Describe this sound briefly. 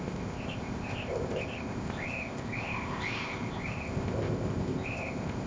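Small birds chirping in short repeated notes over a steady outdoor background hum.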